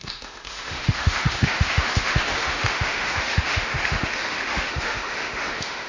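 Audience and panel applauding: a few scattered claps swell into steady applause about half a second in, then die away near the end.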